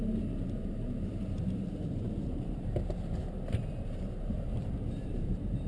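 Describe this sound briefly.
Cabin noise of a 2012 Jeep Wrangler Sahara on the move: a steady low rumble of its 3.6-litre Pentastar V6 and tyre and road noise, with a few light knocks now and then.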